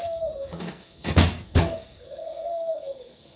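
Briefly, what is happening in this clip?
A dove cooing.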